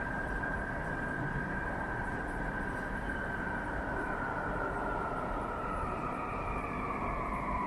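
Hyundai automatic metro train pulling into a station: a steady rumble of wheels on rail under a whine from its electric drive. About three and a half seconds in, the whine starts falling in pitch as the train brakes, and a second, higher whine joins and falls with it.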